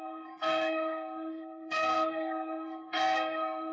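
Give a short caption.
Church bells ringing.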